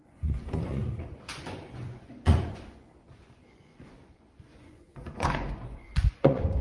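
Several sharp knocks and heavier thuds over a low rumble, coming in two clusters.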